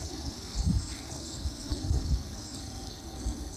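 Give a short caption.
A steady chorus of insects chirping in a fast pulsing rhythm, over a low rumble and a faint tone that slowly falls in pitch from a jet airliner climbing away in the distance.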